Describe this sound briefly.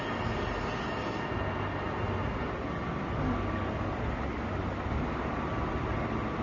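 Milling machine cutting a helical flight into a steel injection-molding screw with an end mill: a steady, continuous metal-cutting noise with thin steady tones over it and the machine's running hum beneath.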